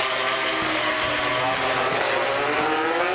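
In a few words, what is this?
motorcycle engine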